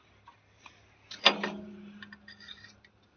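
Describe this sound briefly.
Wrench and metal fittings clicking and tapping on an excavator's hydraulic pump, in scattered single ticks.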